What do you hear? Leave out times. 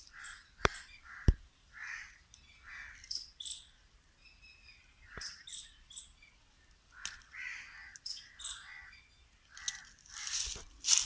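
Crows cawing again and again, with smaller birds chirping among the calls, and a few sharp clicks along the way.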